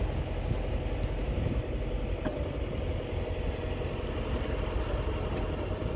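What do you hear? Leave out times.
Engine of a small harbor car ferry running steadily under way, a low rumble.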